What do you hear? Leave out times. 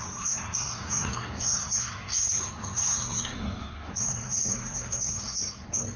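Small birds chirping.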